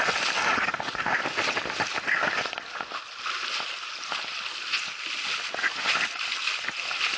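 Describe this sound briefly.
Water splashing and crackling close to a camera held just above the surface as a stand-up paddleboard moves through the water: a dense, uneven hiss of spray.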